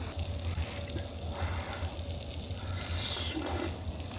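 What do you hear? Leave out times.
Clams and scallops sizzling in their shells on a wire grill over charcoal, with frequent sharp clicks of steel tongs, chopsticks and shells knocking on the grate and on one another.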